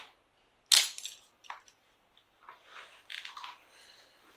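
Sharp plastic snaps from a Steelbird SBH-17 motorcycle helmet as it is opened and unfastened: a loud one at the start, another about a second in and a faint click just after. Then comes a soft scraping rustle of the helmet and its padding being pulled off over the head.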